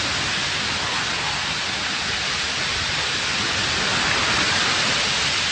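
Steady, even hiss of a breeze over open water, with no distinct events.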